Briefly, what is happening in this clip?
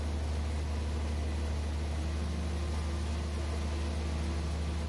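Large vertical band sawmill running with a loud, steady low drone that holds an even level throughout.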